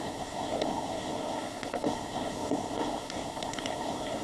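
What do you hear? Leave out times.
Scattered sharp clicks and ticks, about seven at irregular intervals, over a quiet background.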